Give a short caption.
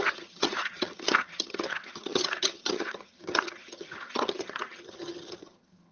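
Brittle dry soap shards crushed and squeezed in bare hands: a dense run of crisp crunches and crackles.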